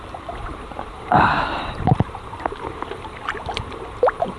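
Stream water splashing and sloshing around people wading chest-deep and feeling for fish by hand: one splash a little over a second in, a sharp slap of water around two seconds, then scattered small plops and drips.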